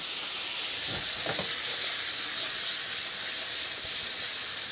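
Carrot pieces sizzling in melted butter in a hot frying pan, a steady hiss, with a couple of soft knocks about one and a half seconds in.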